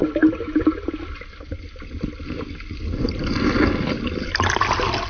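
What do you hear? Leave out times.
Shallow seawater sloshing and gurgling around a camera held at the surface, with scattered small splashes and a low rumble of water against the microphone.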